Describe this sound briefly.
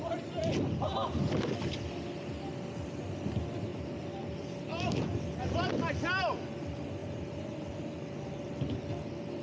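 Steady hum of the blower that keeps a BMX airbag lander inflated.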